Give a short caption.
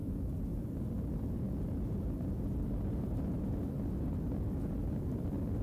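Boeing 737-300's CFM56-3 turbofan engines spooling up to takeoff thrust, heard inside the cabin over the wing.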